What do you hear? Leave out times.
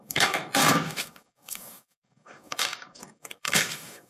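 Scissors snipping and cardboard-and-plastic toy packaging tearing and crinkling in several short bursts.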